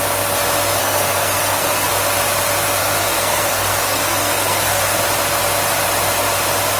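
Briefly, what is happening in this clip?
Miele canister vacuum cleaner running steadily: an even rush of motor and airflow noise with a steady whine in it.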